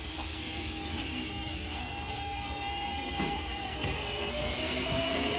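Senboku Rapid Railway 5000 series electric train pulling away from the platform: its VVVF inverter and traction motors whine in tones that climb steadily in pitch as it gathers speed. A few wheel knocks come over rail joints about three and a half seconds in.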